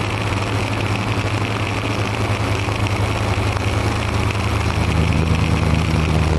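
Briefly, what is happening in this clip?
Multirotor drone's motors and propellers buzzing steadily, picked up by its onboard camera; the hum steps up and down in pitch a few times.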